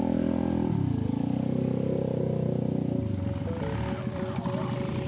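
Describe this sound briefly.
Small motorcycles riding slowly one after another through mud, their engines running in low gear.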